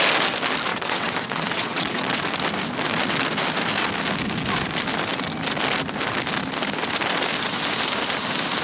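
Strong storm wind blowing across the microphone: a loud, steady rushing noise with crackling.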